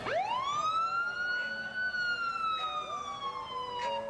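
An emergency-vehicle siren sounding one long wail: its pitch climbs quickly at the start, peaks about halfway through, then slowly falls.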